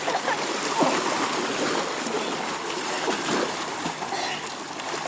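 Swimmers splashing and kicking in lake water, with steady sloshing and many small, quick splashes.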